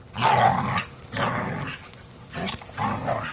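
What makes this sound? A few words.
dog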